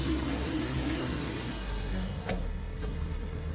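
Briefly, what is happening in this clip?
Caterpillar backhoe loader's diesel engine running as it drives over fresh gravel.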